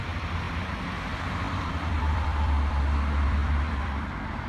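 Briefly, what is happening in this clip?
Outdoor background ambience.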